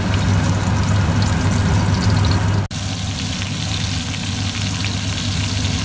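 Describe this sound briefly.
Floured beef cubes sizzling steadily in hot olive oil in a stainless steel pot as they are seared.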